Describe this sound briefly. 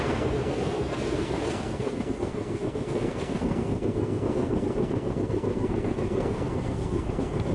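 Moving passenger train heard from an open coach window: steady rumble of wheels on the rails, with a clickety-clack over the rail joints.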